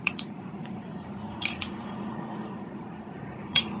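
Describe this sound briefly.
Metal spoon clinking against a ceramic bowl while scooping baked beans.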